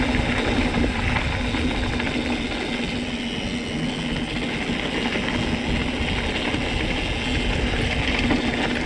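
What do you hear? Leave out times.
Car driving along: a steady engine drone with continuous rumbling road noise.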